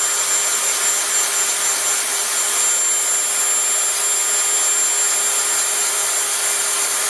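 Dremel 3000 rotary tool running at a steady high speed with a coarse blue ceramic stone bit, grinding texture into tupelo wood: a constant high whine over an even grinding hiss.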